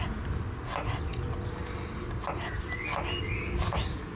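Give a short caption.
Kitchen knife slicing a garlic clove on a wooden cutting board.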